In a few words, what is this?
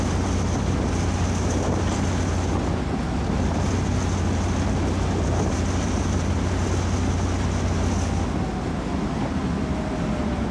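diesel locomotive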